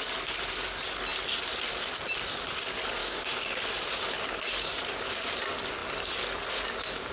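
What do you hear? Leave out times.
Metal ladle stirring a stew of meat and vegetables in a large metal pot over a fire, clinking and scraping against the pot in sharp irregular knocks, over a faint steady sizzle.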